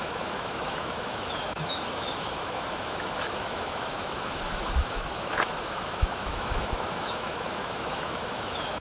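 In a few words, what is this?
stream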